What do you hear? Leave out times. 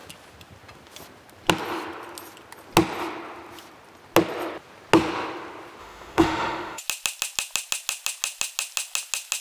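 An axe striking plastic felling wedges in the back cut of a spruce, driving them in to tip a back-leaning tree over.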